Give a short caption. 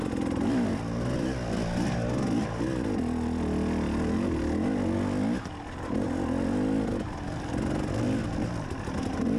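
KTM 300 XC two-stroke single-cylinder engine revving up and down under constantly changing throttle as the dirt bike is ridden off-road.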